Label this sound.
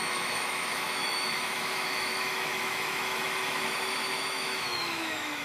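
food processor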